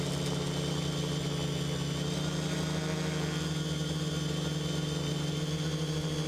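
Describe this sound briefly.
An X525 quadcopter's four brushless outrunner motors spinning 10x4.5 slow-fly props, giving a steady multi-tone drone in flight. The pitch shifts briefly a few times as the throttle changes.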